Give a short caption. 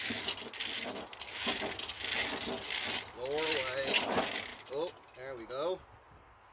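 Steel lifting chain rattling and clinking in quick, irregular clatters as a suspended Nissan Leaf electric motor and gearbox is lowered and jostled into place.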